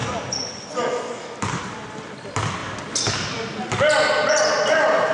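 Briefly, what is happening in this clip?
Basketball game sound in a gym: a ball bouncing on the hardwood floor amid the voices of players and spectators, with the hall's echo.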